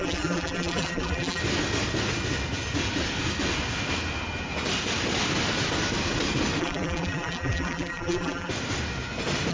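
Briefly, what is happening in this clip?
Loaded covered grain hopper cars rolling past, their steel wheels clacking over the rail joints and the crossing diamonds.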